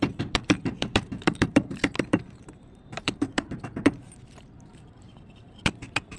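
A dried clay roll being crushed by hand on a stone bowl, the brittle clay cracking and snapping into flakes. There is a fast run of crisp snaps, a pause, a shorter burst, then a few more snaps near the end.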